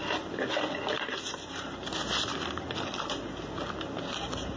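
Hands handling craft-foam petals on a foam flower: light rustling with scattered small clicks and taps.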